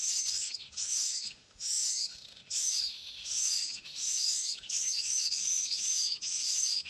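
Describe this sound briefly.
Bird-lure recording of common iora (cipoh) chattering calls mixed with sunbird (kolibri) 'cuit-cuit' chirps.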